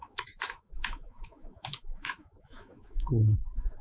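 Typing on a computer keyboard: a handful of separate keystrokes at irregular spacing over the first two and a half seconds.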